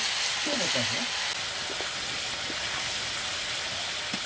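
Chicken frying in an iron wok over a wood fire, a steady sizzling hiss.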